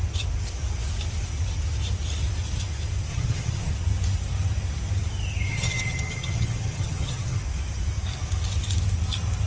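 Dry leaves rustling and crackling in scattered light clicks as macaques pick through the leaf litter, over a steady low rumble. About five seconds in comes one short high call that drops in pitch, then holds level for about a second.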